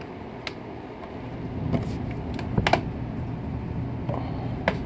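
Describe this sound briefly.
Handling noise: scattered light clicks and taps, about ten in all, some in quick pairs, over a faint low hum.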